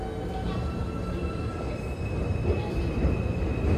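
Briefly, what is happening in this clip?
New York City Subway train pulling out of the station and accelerating.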